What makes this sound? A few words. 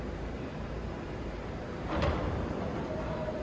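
subway train doors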